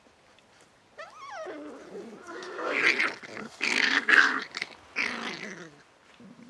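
Seven-week-old beagle puppies growling as they play-fight. About a second in, a short wavering high whine, then a run of loud growls through the middle that dies down near the end.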